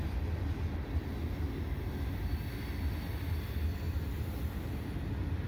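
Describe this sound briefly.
Loaded freight cars, mostly tank cars, rolling past on steel wheels with a steady low rumble. Short high-pitched wheel squeals come and go several times as the wheel flanges grind through the curve of the wye.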